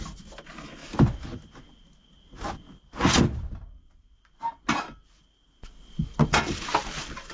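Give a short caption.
Plastic storage box being opened, rummaged and closed by hand: a string of hollow plastic knocks and clicks from the lid and latches, with two longer stretches of rustling and clinking as bubble-wrapped gear is moved about inside.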